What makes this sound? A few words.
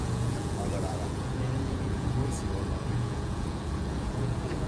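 boat engine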